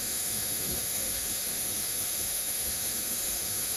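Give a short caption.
Steady, even hiss with a faint hum beneath it. No separate handling sounds stand out.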